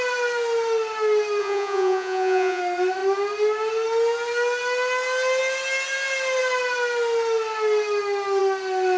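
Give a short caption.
Single-phase Federal Signal Model 7B warning siren sounding a wail, its pitch sliding slowly down, up, down and up again.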